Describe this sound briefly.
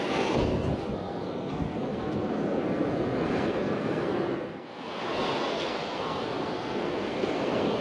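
Ocean surf breaking and washing up the beach.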